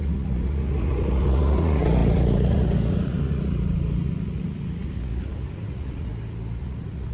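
A motor vehicle passing by: its engine and road noise grow louder to a peak about two seconds in, then slowly fade away.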